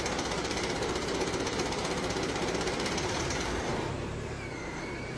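A fast, steady mechanical rattle, like a jackhammer, that drops a little in level about four seconds in and cuts off abruptly at the end.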